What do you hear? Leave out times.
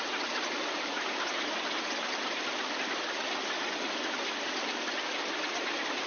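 Steady, even rushing noise with the bass cut away, like a constant hiss of falling water, with a thin high whistle that pulses on and off above it: the sound bed of a subliminal healing-frequency track.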